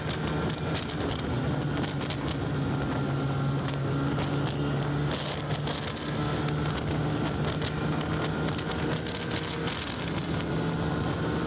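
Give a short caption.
Snowmobile engine running while under way.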